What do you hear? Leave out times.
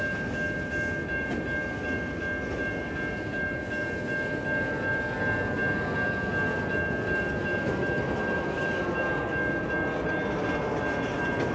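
A freight train of tank cars rolling past a grade crossing: a steady rumble and rattle of wheels on the rails, with the crossing's warning bell ringing as a constant high tone throughout.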